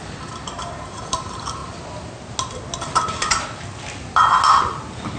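A tin can and a forged iron rod handle lightly clinking and knocking on a steel anvil as they are handled, with a louder metallic clank about four and a half seconds in as the can is set down on the anvil face.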